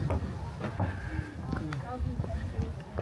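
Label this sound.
voices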